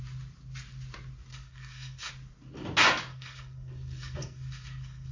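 Workshop handling noise: a run of light knocks and clatter with one loud knock about three seconds in, over a steady low hum.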